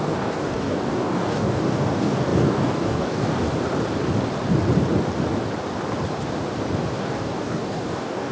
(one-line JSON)
{"title": "Savanna Army Depot + Wildlife Refuge - Wind in trees on bluff overlooking the Mississippi River at the former Savanna Army Depot", "date": "2013-03-13 13:15:00", "description": "Recorded at the Black Oak Dune Overlook at the Savanna Army Depot (former) which is being slowly converted into a wildlife refuge. A large, unknown number of unexploded ordnance (artillery shells and grenades mostly from WWI) remain buried in the ground here. Last bits of ice flowed down river, the sound of water lapping at the frozen shore can be heard beneath the gusts and noisy pines.", "latitude": "42.19", "longitude": "-90.30", "altitude": "193", "timezone": "America/Chicago"}